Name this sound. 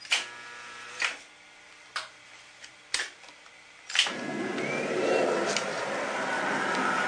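film editing table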